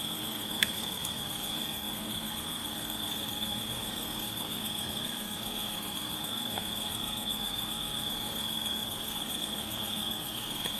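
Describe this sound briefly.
Steady high chirring of night-time crickets.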